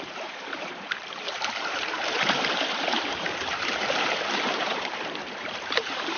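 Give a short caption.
Bay water lapping against the concrete shoreline blocks.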